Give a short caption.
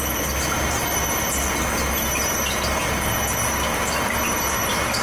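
Angora lop rabbit grooming itself, faint small wet licking clicks scattered over a steady background hiss.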